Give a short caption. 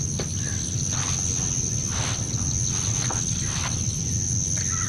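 Insects trilling in a steady high-pitched chorus.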